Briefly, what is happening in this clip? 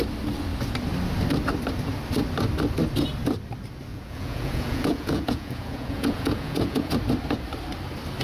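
A cleaver chopping roast meat.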